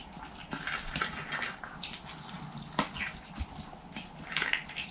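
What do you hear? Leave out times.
Pomeranian puppy eating dry kibble from a stainless steel bowl: faint, irregular crunching and chewing in short spells, with an occasional sharp click of the bowl.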